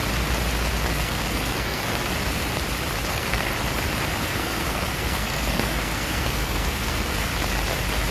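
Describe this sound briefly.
Steady rain falling on a wet concrete driveway and garden foliage, splashing on the pavement.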